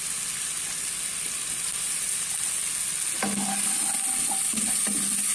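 Sliced mushrooms and chopped onions sizzling as they fry in a nonstick pot. About three and a half seconds in, a wooden spatula starts stirring them, with light scrapes and knocks against the pot, and the sizzle gets louder.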